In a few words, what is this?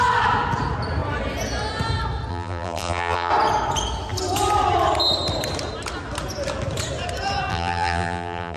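volleyball game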